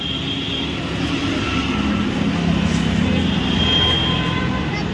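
Roadside traffic noise: vehicle engines running steadily nearby, with faint voices in the background.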